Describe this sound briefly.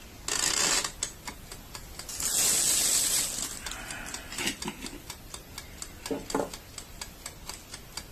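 Plastic bag rustling in two short bursts.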